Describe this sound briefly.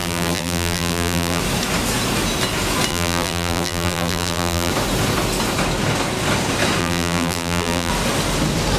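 Automatic stator coil winding machine running steadily, winding copper wire onto a spinning multi-coil former: an even mechanical whirr and rattle with scattered light ticks.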